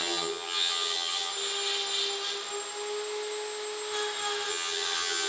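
Rotary carving tool running at a steady high whine, its bit grinding into antler with a rasp that swells and fades several times as it removes material.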